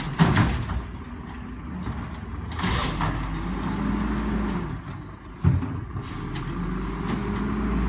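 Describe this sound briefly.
Automated side-loader garbage truck working the curb: its engine revs up and falls back in long swells as it moves and runs the lifting arm, with sharp hisses and bangs at intervals from the air brakes and the arm handling the carts.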